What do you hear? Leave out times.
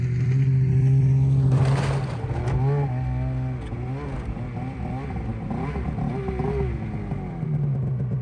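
Polaris AXYS snowmobile's two-stroke engine under throttle as the sled climbs a ramp onto a pickup's sled deck.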